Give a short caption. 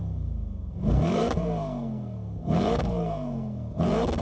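Audi RS4 B8's naturally aspirated 4.2 V8 FSI engine being blipped repeatedly at standstill: about sixteen revs, each rising and dropping back to idle, some in quick pairs. The exhaust note is rough and deep.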